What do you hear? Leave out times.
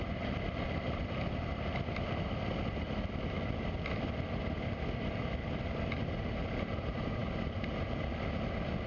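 Harley-Davidson V-twin motorcycle running steadily at road speed, heard through a GoPro's microphone with wind rushing over it.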